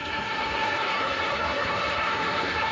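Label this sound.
train horn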